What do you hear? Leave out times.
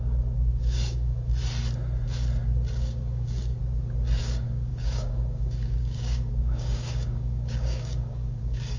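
Merkur 34G double-edge safety razor with a Wilkinson Sword blade scraping through lathered stubble on the jaw in many short, quick strokes, a cross-grain pass. A steady low hum runs underneath.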